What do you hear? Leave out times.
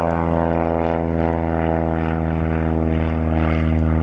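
Small single-engine propeller bush plane flying past, a steady engine-and-propeller drone.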